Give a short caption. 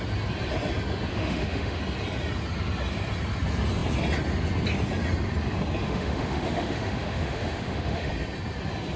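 Freight cars of a freight train rolling past, a steady clatter of wheels on the rails.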